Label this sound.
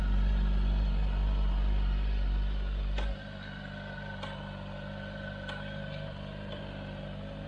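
motorcycle engine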